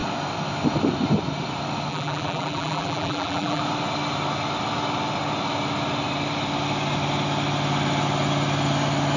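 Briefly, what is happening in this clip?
Heavy diesel truck engines running on a steep climb: a steady low engine note.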